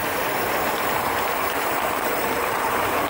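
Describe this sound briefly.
Model train running past: the diesel locomotive and its freight cars rolling along the track in a steady hiss, with a few faint clicks from the wheels.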